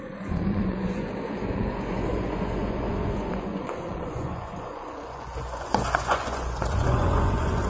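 Backhoe loader's diesel engine running steadily, joined from about five and a half seconds in by knocks and cracks of rubbish being crushed and shoved by its bucket.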